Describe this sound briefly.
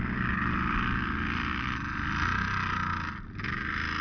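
An off-road vehicle's engine running steadily under load.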